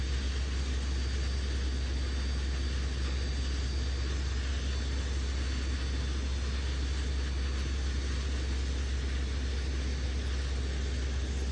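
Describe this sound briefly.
Twin gas-turbine engines of a 6000 hp racing powerboat running at low power: a steady jet-like whine over a deep, constant rumble.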